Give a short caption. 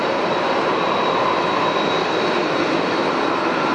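Jet airliner engines running steadily: a loud, even rushing noise with a thin high whine.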